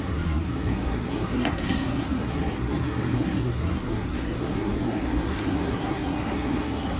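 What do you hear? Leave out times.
Steady loud machinery noise of a commercial kitchen, with a low hum and a few short knocks and clanks.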